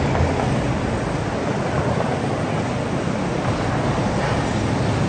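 Steady, even roar of city street traffic, with no single vehicle or event standing out.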